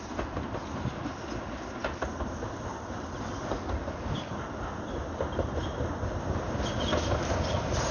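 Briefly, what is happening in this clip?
BR Standard 4 Class 2-6-4 tank steam locomotive and its coaches running past, growing steadily louder as the train comes close, with scattered sharp clicks from the wheels.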